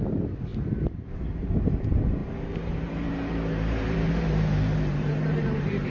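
Wind buffeting the microphone as a heavy low rumble. From about two seconds in, a vehicle engine running adds a steady low drone.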